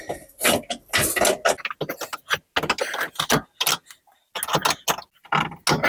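Irregular clicks, knocks and scrapes of a Toyota Camry's passenger-side rubber-and-metal motor mount being wiggled loose by hand and pulled from its bracket.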